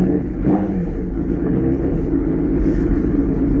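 Suzuki Hayabusa 1300's four-cylinder engine running at low revs through an aftermarket Atalla stainless-steel exhaust tip, with a steady exhaust note as the bike rolls off slowly.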